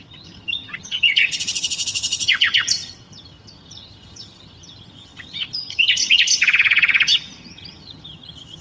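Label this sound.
bird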